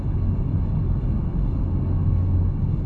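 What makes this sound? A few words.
car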